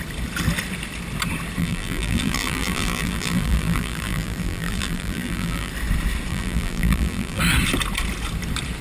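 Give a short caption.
Sea kayak being paddled through a narrow rocky channel: the paddle blades dip and splash now and then.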